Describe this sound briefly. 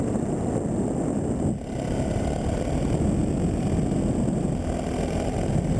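Paramotor engine running at a steady throttle.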